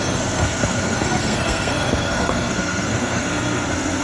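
Steady low background hum and hiss of a workshop, with one faint tick about two and a half seconds in.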